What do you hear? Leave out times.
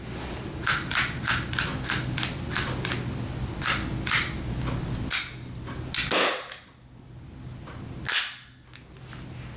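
Px4-style gas blowback airsoft pistol shooting, a series of sharp clacks.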